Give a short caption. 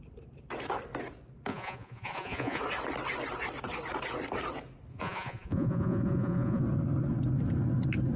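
Countertop blender pulsed in a few short bursts.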